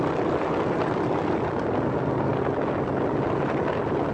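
1988 Yamaha Virago 1100's V-twin engine running steadily at highway cruising speed, with wind rushing over the microphone.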